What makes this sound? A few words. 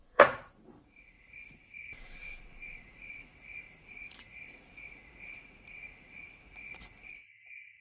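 cricket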